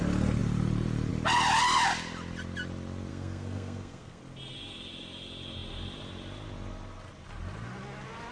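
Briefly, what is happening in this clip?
A vehicle engine running and revving, its pitch rising and falling, with three short, loud, shrill bursts over it.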